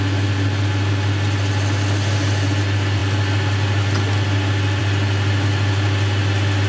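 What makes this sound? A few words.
lathe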